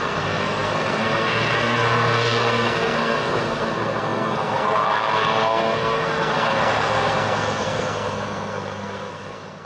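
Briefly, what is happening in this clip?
Pilatus PC-6 B2-H4 Turbo Porter's PT6A turboprop engine and propeller running at taxi power.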